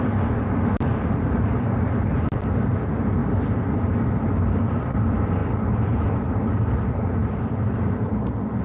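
A steady low rumble of background noise, with a few faint clicks over it.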